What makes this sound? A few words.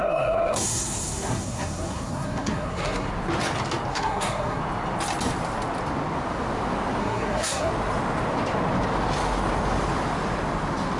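tram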